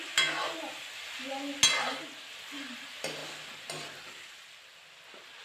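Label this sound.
frying pan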